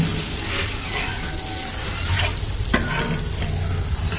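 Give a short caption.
Butter sizzling and bubbling as it melts on a hot flat dosa pan (tawa), a steady hiss. A spatula spreads it over the pan, adding a few short scrapes.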